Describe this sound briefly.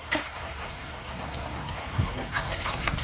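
Water trickling and splashing in a shallow tank, with scattered short clicks and a rooster crowing in the background.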